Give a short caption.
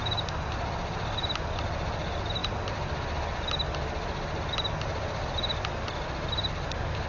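Steady low rumble of an approaching diesel freight locomotive.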